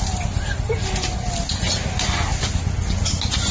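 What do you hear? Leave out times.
Hands scraping and digging through loose ash and soil.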